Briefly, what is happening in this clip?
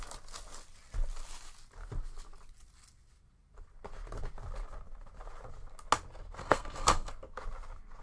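Plastic shrink-wrap being torn off sealed trading-card boxes and crinkled in irregular crackling bursts, with cardboard boxes handled in between and a couple of brief lulls.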